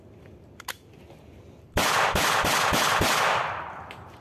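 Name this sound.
pistol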